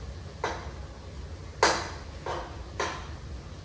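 Cooking utensil scraping and knocking against a pot while stirring and breaking up ground meat as it browns: four separate strokes, the loudest about two seconds in.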